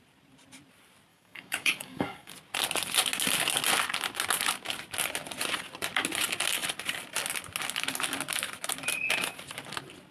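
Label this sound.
plastic bag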